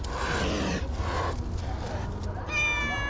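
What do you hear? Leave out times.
Cat giving two long, high-pitched meows, with a brief noise between them.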